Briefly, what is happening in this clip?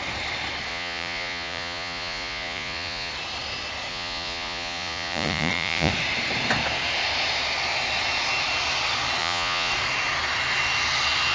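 Twin-engine Airbus A320-family jet airliner's engines.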